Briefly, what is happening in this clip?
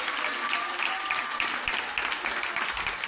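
Audience applauding: many hands clapping irregularly and continuously.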